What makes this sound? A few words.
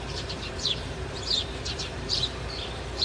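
bird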